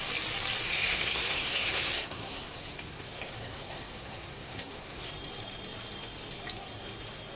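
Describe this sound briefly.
Sliced onions and whole spices frying in hot oil.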